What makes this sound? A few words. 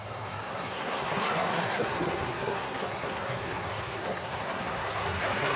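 running water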